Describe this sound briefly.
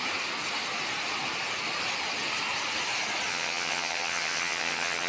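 A creek in flood: muddy floodwater rushing and churning in a steady loud noise that grows louder as the microphone nears the torrent.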